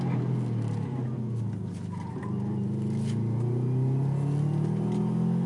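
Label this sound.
car engine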